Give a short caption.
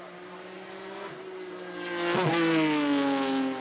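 Straight-six engine of a 1975 BMW 3.0 CSL Group 2 race car driving past under power.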